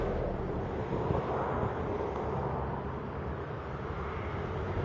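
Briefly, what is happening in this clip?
Heavy diesel earthmoving machinery at work: a tracked excavator and a Volvo six-wheel articulated dump truck running, their engines rising and falling in swells as they work under load.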